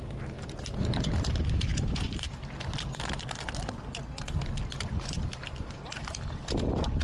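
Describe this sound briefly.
Wind rumbling on the microphone, with many irregular light clicks and taps from scrambling over jetty boulders with a fishing rod.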